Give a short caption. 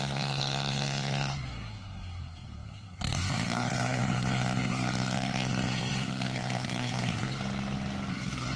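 Diesel engine of a tracked rice combine harvester working through deep mud, its revs sagging and picking back up several times as it struggles under the load.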